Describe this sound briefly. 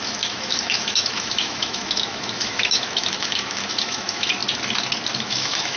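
Hot oil sizzling and crackling in a frying pan as rava- and rice-flour-coated stuffed pomfret fries.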